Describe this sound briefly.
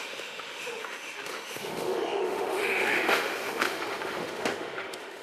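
Footsteps on sand, with scattered sharp clicks and knocks from carried fishing rods and gear.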